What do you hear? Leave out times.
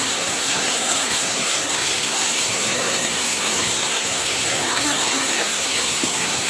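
Heavy rain falling steadily onto standing floodwater, an even, unbroken hiss.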